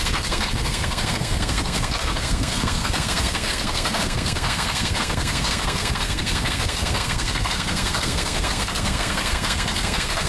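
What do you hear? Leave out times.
Steam locomotive working hard at speed, its exhaust beats coming fast and steady over the rumble and rattle of the train, heard from an open carriage window with wind rushing over the microphone.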